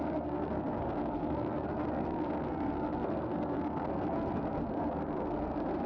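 Steady road noise of a car cruising at highway speed, heard from inside the cabin: a loud, even rush of tyres and wind with a low steady hum underneath.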